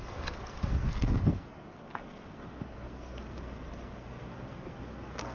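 Water lapping against a plastic sit-on-top kayak hull under a steady low wind rumble. About a second in, a brief louder low rumble that is the loudest sound here, and a few faint clicks.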